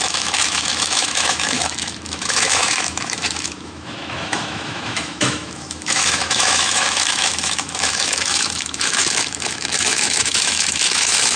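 A plastic bag of powdered baking mix crinkling and rustling as hands pull it out of its box and twist and work it open, with a short lull a little after three and a half seconds in.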